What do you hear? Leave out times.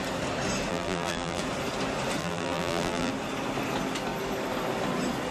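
Narrow-gauge forest railway train running, its wheels clattering over the track.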